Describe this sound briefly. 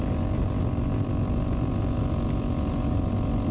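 Racing kart engine running hard at steady, high revs through laps of the track, over a constant rushing noise.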